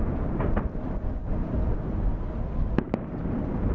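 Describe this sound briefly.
Aerial firework shells bursting in quick succession: a continuous low rumble with frequent sharp bangs and their echoes.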